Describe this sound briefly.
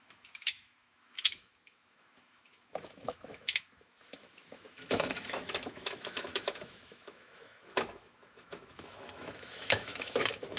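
Scattered metallic clicks and clinks with rustling, from hands and locking pliers working at the gas pedal and its throttle cable under a car's dashboard.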